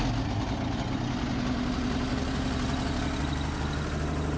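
1955 Chevrolet 6100 truck engine, just started, running at a steady idle.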